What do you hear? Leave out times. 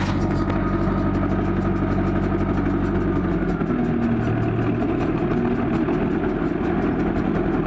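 John Deere farm tractor's diesel engine running steadily as it pulls a heavily loaded straw-bale trailer.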